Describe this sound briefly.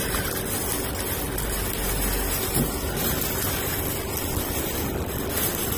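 A thin plastic food glove rustling and rice squishing as food is picked up by hand from a styrofoam box and eaten, over a steady hiss, with a few faint clicks.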